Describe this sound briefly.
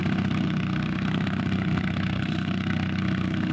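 1983 Yardman (MTD) garden tractor engine running steadily, heard through its upright open exhaust stacks while the tractor drives across grass.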